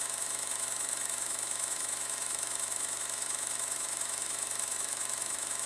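Domestic cat purring steadily while asleep, an even low vibrating rumble.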